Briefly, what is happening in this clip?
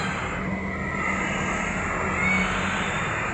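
A few short, scattered cat meows from domestic cats over a steady low background hum.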